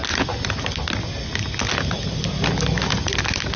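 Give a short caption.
Plastic bag of Purepet dry cat food crinkling and crackling as it is handled and torn open.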